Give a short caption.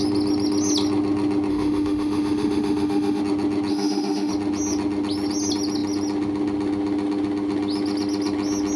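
Young chicks peeping.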